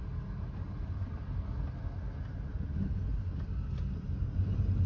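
Car driving, heard from inside the cabin: a steady low rumble of engine and road noise, growing louder near the end.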